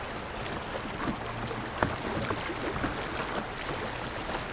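River current rushing and lapping around a paddleboard: a steady wash of water with a few sharp ticks and a brief louder surge near the end.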